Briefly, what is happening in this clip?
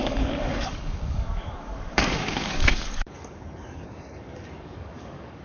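Mountain bikes rolling over dirt jump trails, tyre noise on packed dirt mixed with wind on the microphone.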